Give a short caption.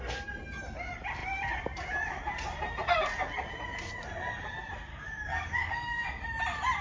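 Many roosters crowing again and again, their calls overlapping one another, with clucking in between.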